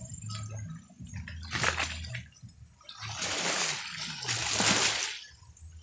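Small sea waves washing up on a pebbly shore, swelling and falling back three times, the last one the loudest.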